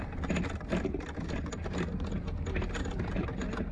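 Golf cart driving over grass: a steady low rumble of the moving cart, with many short sharp clicks and rattles scattered throughout.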